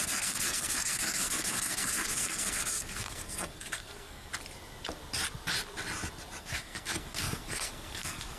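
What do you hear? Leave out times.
A dark drawing stick scrubbed fast back and forth across paper, laying down a grainy tone. It comes in two long stretches.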